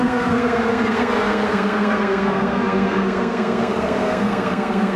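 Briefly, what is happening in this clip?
Racing pickup trucks' engines running at speed on an oval circuit, a steady loud drone whose pitch shifts slowly.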